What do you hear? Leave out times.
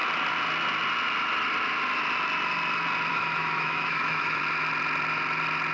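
Motorcycle under way at a steady speed: its engine running with a steady note that drifts only slightly, mixed with wind and road noise.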